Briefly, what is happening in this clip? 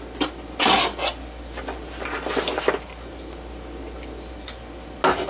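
Cardboard mailer box being cut open and handled: scattered scrapes, rustles and clicks.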